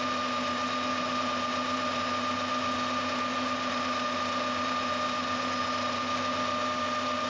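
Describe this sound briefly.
Metal lathe running with its chuck and aluminium workpiece spinning, a steady mechanical whine over a running noise.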